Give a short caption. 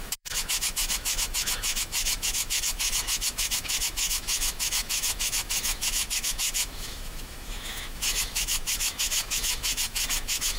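Multi-grit fingernail file rubbing back and forth in quick, faint strokes over a scraped spot on a toy figure, sanding the scrape smooth.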